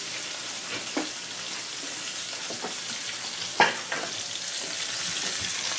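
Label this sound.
frying fish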